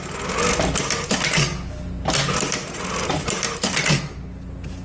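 Sun Special SS-9000S-7-Y industrial direct-drive lockstitch machine sewing short seams in denim. Groups of sharp mechanical clicks and clacks come roughly every second, from its automatic thread trimmer and presser-foot lifter working at the end of each short seam.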